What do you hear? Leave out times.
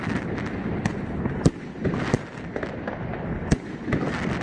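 Aerial fireworks bursting overhead: many sharp bangs at irregular intervals, with stretches of crackling from the glittering stars between them.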